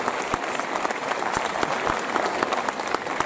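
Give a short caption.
Audience applauding.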